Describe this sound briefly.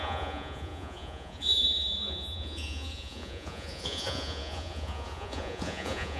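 Basketball game in a gym: a ball bouncing on the hardwood floor and players' and spectators' voices echoing in the hall, with a steady low hum beneath.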